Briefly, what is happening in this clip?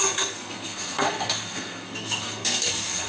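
A spoon knocking and scraping against the inside of a stainless steel pot as a bhel mixture is stirred, making irregular metallic clinks one after another.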